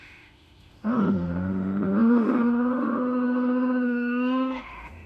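Dromedary camel giving one long, loud call about half a second in. It wavers at first, then holds a steady pitch for a few seconds and stops before the end.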